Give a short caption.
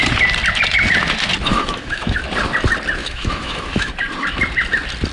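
A bird calls loudly and over and over, over a scatter of clicks and rattles from the bicycle being ridden.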